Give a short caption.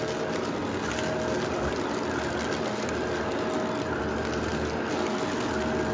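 Vacuum cleaner with a motorized brushroll running steadily on a rug, with a light mechanical rattle from debris being picked up.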